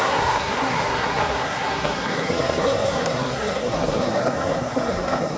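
Handheld Bernzomatic propane torch lit and burning with a steady, loud hiss, its flame held on lump charcoal to light it. The hiss starts suddenly right at the start.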